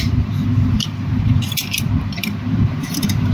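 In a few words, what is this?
tweezers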